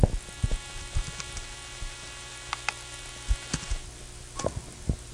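A computer mouse clicking a few times at irregular intervals, faint, over a low steady electrical hum that fades out about four seconds in.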